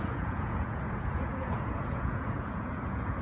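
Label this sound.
voices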